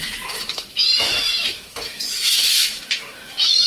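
Young kittens mewing: two thin, high-pitched mews, one about half a second in and one near the end, with a short burst of rustling noise between them.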